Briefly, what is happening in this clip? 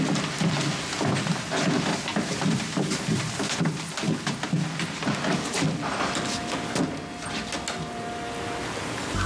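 A steady patter of many small irregular taps, like rain falling, with faint low tones underneath.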